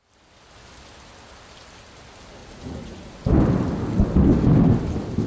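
Steady rain fading in, then a sudden crack and low rumble of thunder about three seconds in, swelling several times over about two seconds.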